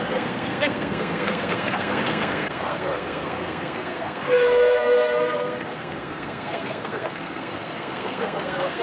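A horn sounds once, a steady pitched blast of about a second near the middle, the loudest thing heard, over a background of voices and forecourt noise.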